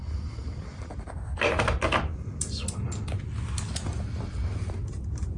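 Metal hand tools clicking and clattering as they are handled, with a sharp clack about one and a half seconds in followed by a run of lighter, irregular clicks.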